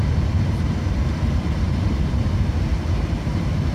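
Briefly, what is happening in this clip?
Steady low rumble of Airbus A380-800 cabin noise at a window seat during the approach to landing: engine and airflow noise that holds an even level throughout.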